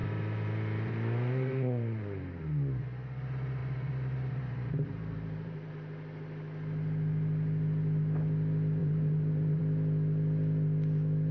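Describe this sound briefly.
Honda Element's 2.4-litre four-cylinder engine heard at the tailpipe of an Injen cat-back exhaust: idling steadily.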